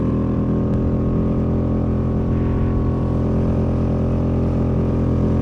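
Small Suzuki outboard motor running steadily in gear, pushing an inflatable dinghy along at an even speed.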